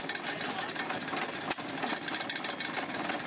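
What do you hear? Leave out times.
Small antique stationary engines running as they drive water pumps, mixed with water pouring from several faucets into a galvanized tank. A dense, steady clatter of rapid ticks.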